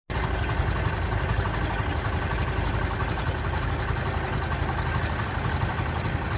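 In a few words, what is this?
car engine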